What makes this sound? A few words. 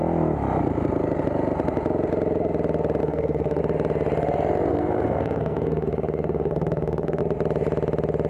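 dirt bike engine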